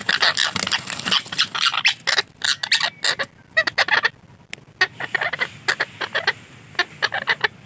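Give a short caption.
Red-breasted parakeets calling in rapid runs of loud squawks, with short pauses between the runs.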